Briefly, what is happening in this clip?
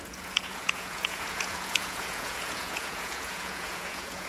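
Audience applauding in an auditorium.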